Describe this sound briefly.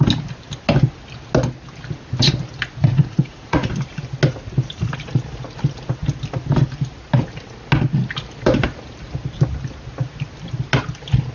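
A metal spoon stirring raw chicken pieces in a wet marinade in a bowl: squelching of meat and liquid with sharp clicks of the spoon.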